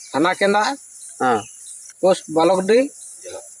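Short phrases of a man's speech over a steady, high-pitched drone of insects.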